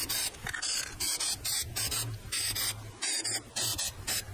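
Aerosol spray can of clear polyacrylic sealer sprayed in short, quick hissing bursts, about three or four a second, sealing a small wooden piece.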